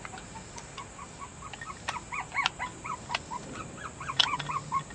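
A puppy whimpering in a quick run of short, high whines, with a few sharp clicks mixed in, the loudest about four and a half seconds in.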